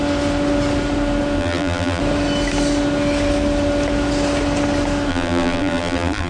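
Steady low hum with a fainter overtone from the running UV printer, with one sharp click near the end.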